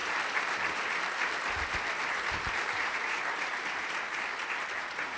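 Audience applauding: dense, steady clapping from a seated crowd that dies away near the end.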